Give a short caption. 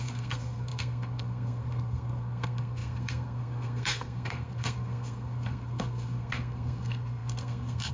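Irregular sharp plastic clicks and taps from an HP ProBook 6550B laptop's hard drive bay cover being pressed and snapped into place and the screwdriver knocking against it.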